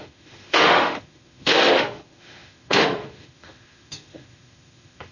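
Three loud, sharp whacks about a second apart, each dying away quickly, followed by a few faint clicks.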